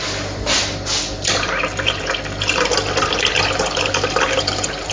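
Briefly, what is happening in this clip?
Water poured from a plastic measuring cup into a food processor's stainless-steel bowl, splashing and trickling, with a few light knocks of the cup.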